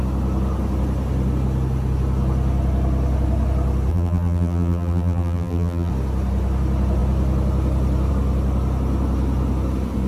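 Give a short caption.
Fishing boat's engine running under way, a steady low drone with rushing noise over it.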